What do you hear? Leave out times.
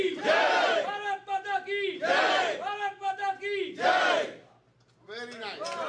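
A group of people chanting a political campaign slogan in unison.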